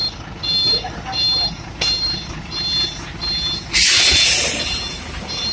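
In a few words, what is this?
reversing alarm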